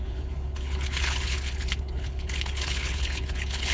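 Paper wrapper crinkling and rustling as a wrapped burrito is handled, starting about a second in, over a steady low hum in a car cabin.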